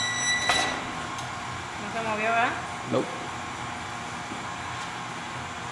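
Screen of a manual screen-printing press being lowered onto the platen: a short high squeak, then a clack before the first second is out. A brief voice about two seconds in and a single knock a second later, over a steady mechanical hum.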